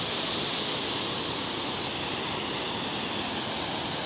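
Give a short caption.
Water pouring over a low concrete weir and churning in the pool below: a steady rushing of falling water.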